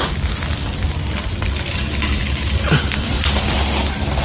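Meat grilling over the fire of a washing-machine-drum barbecue: a faint steady sizzle with a few crackles and pops, over a low steady rumble.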